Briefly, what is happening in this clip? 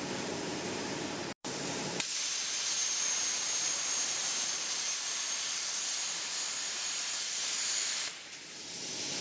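CNC plasma torch cutting steel tube.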